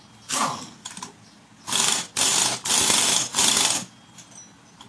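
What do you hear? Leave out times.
Pneumatic impact wrench hammering on the flywheel nut of a Honda GX110 engine, tightening it, in several bursts.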